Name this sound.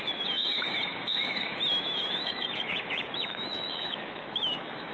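bird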